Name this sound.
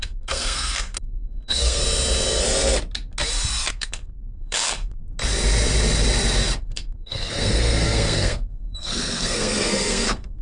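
cordless drill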